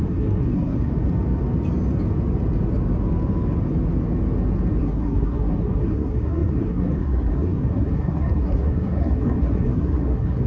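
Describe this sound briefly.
Airbus A320 cabin noise during takeoff: a loud, steady roar from the jet engines, with a faint steady whine over it.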